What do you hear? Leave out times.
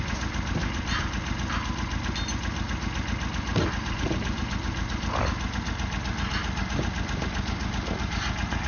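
Compact loader tractor engine idling steadily.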